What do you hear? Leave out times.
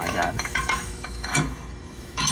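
Light metallic clinks and knocks of metal motorcycle parts being handled by hand.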